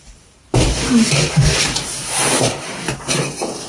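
Paper rustling and light knocks of a cardboard box being handled, with papers being pulled out; it starts suddenly about a second in.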